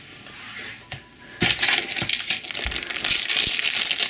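Crinkling of a Panini Adrenalyn XL trading-card pack wrapper as it is taken from the display box and opened, starting about one and a half seconds in.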